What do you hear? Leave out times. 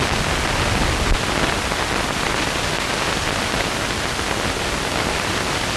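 Steady hiss and crackle of an old optical film soundtrack.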